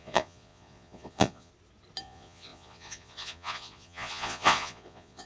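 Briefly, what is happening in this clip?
Metal spoon clinking and scraping in a ceramic bowl during a meal: scattered small knocks and clicks, a few with a short ring.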